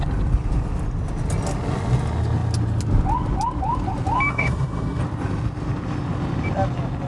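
Steady road and engine rumble heard inside a moving police patrol car. About three and a half seconds in come four short rising chirps and a pair of brief high beeps.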